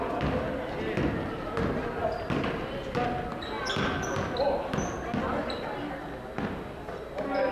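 A basketball being dribbled on a hardwood gym floor, a sharp bounce roughly every half second, with a few short high squeaks of shoes on the court and voices in the background.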